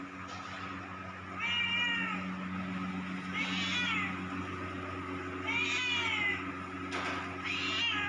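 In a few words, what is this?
cat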